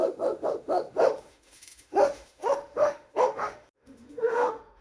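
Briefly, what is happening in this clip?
Dogs barking loudly in quick runs of short, sharp barks with brief pauses between them.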